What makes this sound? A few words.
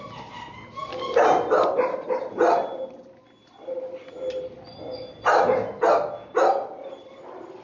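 dog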